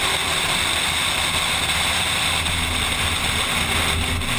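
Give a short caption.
Onboard sound of a car at speed on a racetrack: steady engine and wind noise.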